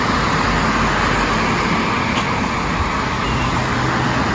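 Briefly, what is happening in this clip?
Road traffic noise: a vehicle passing on the street, a steady rumble and hiss that slowly builds.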